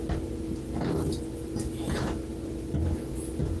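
A few faint, irregular clicks and knocks of kitchen prep work as sliced smoked sausage is handled on a plastic chopping board, over a faint steady hum.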